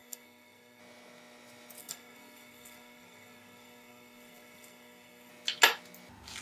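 Low, steady electrical hum over quiet room tone, with a few faint light taps and one sharp click about five and a half seconds in.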